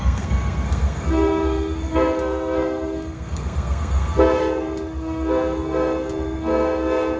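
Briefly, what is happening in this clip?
EMD SD40-2 diesel locomotive running close by with its heavy two-stroke V16 rumble.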